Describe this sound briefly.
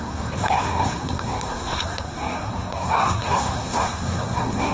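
A dog making short, brief vocal sounds a few times while it plays, among scattered sharp clicks and taps.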